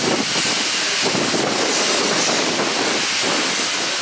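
Steam-hauled heritage train moving slowly, heard from an open carriage window: a loud, steady hiss without a clear beat.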